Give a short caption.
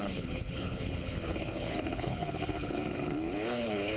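Dirt bike engine revving up and easing off over and over, its pitch rising and falling with throttle and gear changes, heard from the rider's helmet camera.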